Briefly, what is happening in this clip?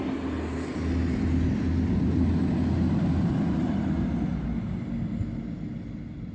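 PESA SA134 two-section diesel railcar driving past.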